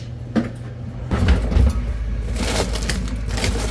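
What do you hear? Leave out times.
Plastic produce bags crinkling and rustling as they are handled in a refrigerator's crisper drawer, among clicks and knocks of the drawer and plastic containers.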